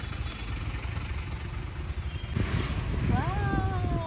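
Auto-rickshaw's small engine running with a low, steady rumble, heard from inside the open passenger cabin in traffic; it grows louder about two and a half seconds in.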